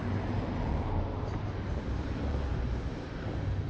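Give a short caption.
Articulated electric tram passing close by.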